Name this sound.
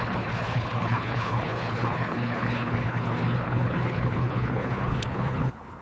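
motorcycle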